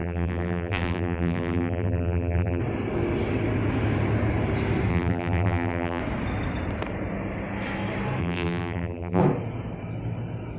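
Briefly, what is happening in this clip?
Steady low mechanical rumble with a faint hum.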